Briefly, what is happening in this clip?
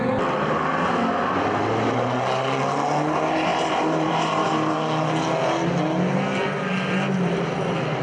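Several old banger car engines revving together, their pitches rising and falling over one another as the cars drive and ram about the track.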